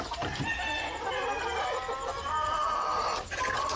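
Chickens clucking, with short calls and some longer drawn-out ones, and a few faint clicks.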